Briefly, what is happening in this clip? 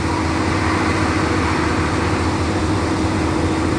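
Compressed air hissing out of a locomotive brake cylinder as it is released on air test. It starts suddenly with a sharp burst and carries on as a steady hiss while the cylinder exhausts.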